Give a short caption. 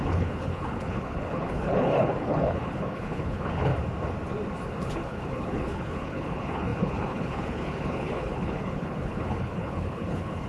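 Keihan electric train running at speed, heard from inside the passenger car.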